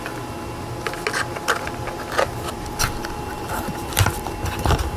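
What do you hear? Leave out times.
Light scattered clicks and taps of small parts and objects being handled on a table.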